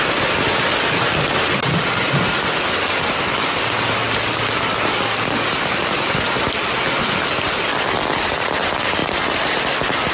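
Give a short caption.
Heavy tropical rain falling on foliage, thatched roofs and stone paths: a steady hiss full of fine drop patter.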